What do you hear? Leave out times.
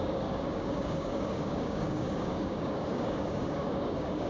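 Metro train running at speed through a tunnel, heard from inside the passenger car: a loud, steady rumble that runs on without a break.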